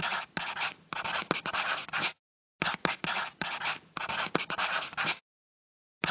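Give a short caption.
Pencil writing on paper in quick scratchy strokes, in three runs separated by short pauses. Just before it, the tail end of a crowd laughing cuts off.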